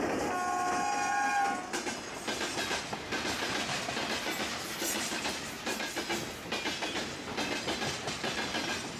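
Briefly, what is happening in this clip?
VL80S electric locomotive passing close with a freight train.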